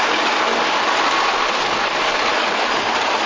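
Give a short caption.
Wooden roller coaster train running at speed along its track, heard from on board: a steady, loud rumble and clatter of the wheels.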